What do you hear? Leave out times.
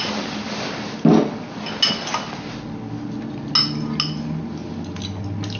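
Metal forks and spoons clinking and scraping against ceramic bowls as two people eat spaghetti: a scattering of light clinks.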